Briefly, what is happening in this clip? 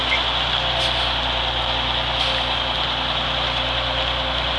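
Transit bus engine running steadily while the bus manoeuvres slowly.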